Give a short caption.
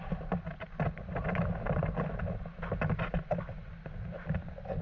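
Wind buffeting a handheld camera's microphone in gusts, a rough rumbling noise with irregular knocks and handling bumps.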